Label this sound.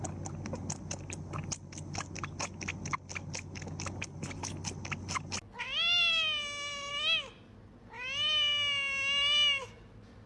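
cat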